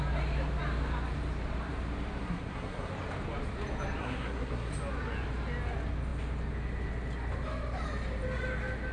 Wende Station, Taipei City - the MRT station
Walking into the MRT station
Please turn up the volume a little. Binaural recordings, Sony PCM D100+ Soundman OKM II